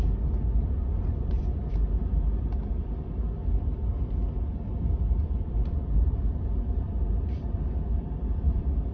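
Steady low rumble of a Ford F-150 pickup rolling slowly down a dirt driveway, heard from inside the cab, with a few faint clicks from the track.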